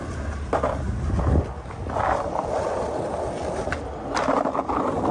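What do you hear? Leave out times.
Skateboard wheels rolling on asphalt and concrete, with sharp clacks of the board hitting the ground.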